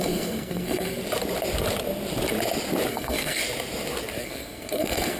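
Footsteps and gear rustling of an airsoft player moving across a concrete floor strewn with debris, a string of scattered light knocks, with one louder knock about five seconds in.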